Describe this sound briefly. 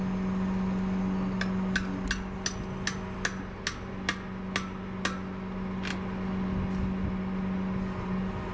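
A heavy wrecker's diesel engine running steadily.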